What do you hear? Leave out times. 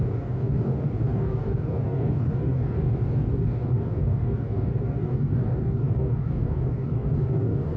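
Steady in-cabin hum of a car's engine and tyres at highway speed, mostly low-pitched.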